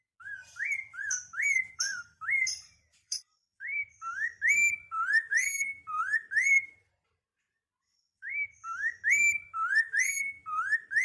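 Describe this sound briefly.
Chestnut-capped laughingthrush (poksay mandarin) singing loudly.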